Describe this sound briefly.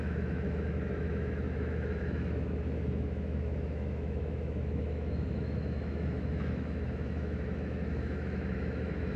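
Tugboat's diesel engine running.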